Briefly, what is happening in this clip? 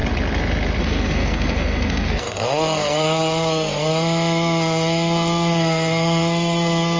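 Stihl MS 462 two-stroke chainsaw running at full throttle while cutting through a Douglas fir log.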